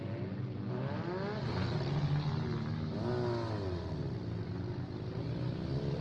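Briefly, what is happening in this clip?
Engines of several demolition derby cars running and revving together, their pitch rising and falling over and over without a break.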